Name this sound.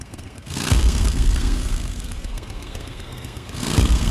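motorcycle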